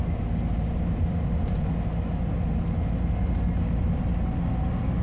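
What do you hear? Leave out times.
Scania K270UB bus's five-cylinder diesel engine heard from inside the saloon.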